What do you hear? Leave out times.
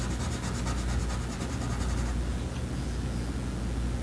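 Colored pencil pressed hard and scratching across paper in rapid back-and-forth shading strokes, filling in an area with colour. The strokes come in spells broken by short pauses.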